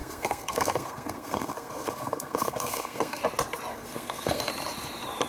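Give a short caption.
Miele W487 front-loading washing machine early in its wash cycle, running as it fills and turns its drum with a single pair of jeans. It makes irregular clicks and several short, louder noisy bursts, with a few brief rising-and-falling whines.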